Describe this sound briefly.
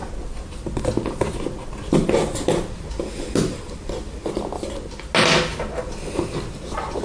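Handling noise as fingers pull a neckband earphone's cable and metal housings out of the snug grooves of a cardboard tray insert: scattered light taps, scrapes and rustles.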